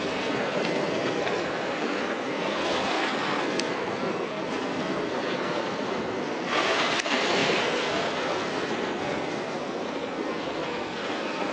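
Small waves washing and splashing over a shallow reef flat, with a louder surge of water a little past halfway.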